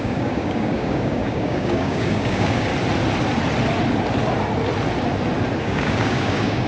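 Steady wash of ambient noise under a large indoor mall atrium, swelling and easing slowly a couple of times.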